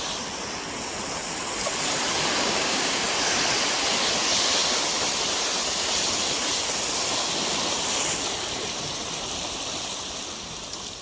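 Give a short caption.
Sea waves washing against the rocks of a breakwater.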